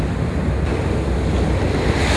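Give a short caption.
Wind buffeting the microphone over small waves washing in at the water's edge.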